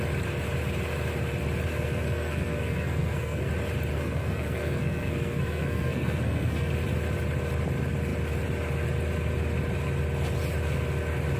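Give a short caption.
Longboat's motor running steadily under way.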